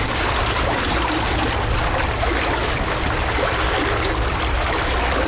in the Bridge, Sound wave, Clipping block
Zoom H6+Rode NT4 SoundMap20141022-42)
Penghu County, Taiwan, 22 October 2014, ~09:00